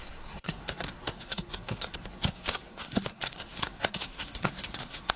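Hooves of several horses walking on hard, dry ground: an irregular clip-clop of many overlapping hoofbeats. It cuts off abruptly just before the end.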